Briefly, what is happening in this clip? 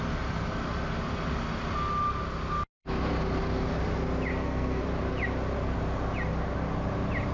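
Steady city traffic on wet streets: a continuous wash of tyres and engines.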